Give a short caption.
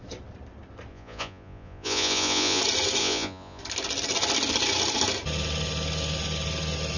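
Wood lathe spinning a workpiece while a hand-held turning tool cuts into it, with scraping and rasping cuts.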